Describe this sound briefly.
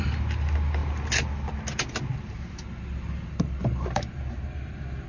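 Car keys jangling and a few sharp clicks inside a parked car as the ignition is switched on with the engine not running, over a steady low hum.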